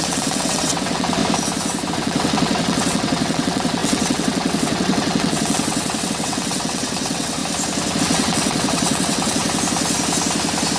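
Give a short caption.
Sawmill saw running with a steady, fast-pulsing drone, cutting mahogany timber.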